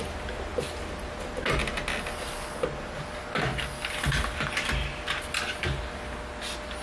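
Hands working at a Porsche 924's steering wheel to take it off: a few sharp knocks and clicks, the loudest about one and a half seconds in, then a cluster of smaller knocks around three and a half to five and a half seconds in.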